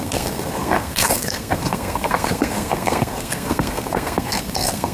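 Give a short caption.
Close-up chewing and biting of dried seaweed (gim) wrapped around a rice bite: a run of sharp, crisp crunches with wetter chewing between them.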